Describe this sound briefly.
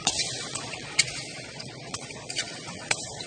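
Badminton rally.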